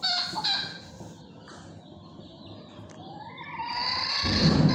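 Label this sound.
chicken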